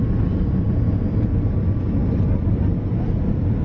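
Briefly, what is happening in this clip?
Steady low drone of a jet airliner's engines and airflow, heard from inside the passenger cabin.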